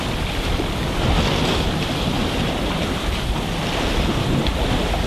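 Wind buffeting the microphone over the steady wash of the sea against a rocky shore.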